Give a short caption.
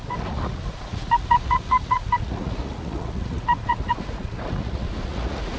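Paragliding variometer beeping in runs of short tones whose pitch rises and falls in arcs, the sound it makes when the glider is climbing in lift. Underneath is a constant rumble of wind buffeting the microphone.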